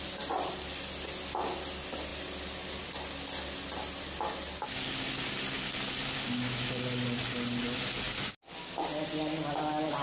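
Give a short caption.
Sliced onions frying in hot oil in a metal kadai, sizzling steadily while a metal spatula stirs them, with sharp scrapes and clicks against the pan.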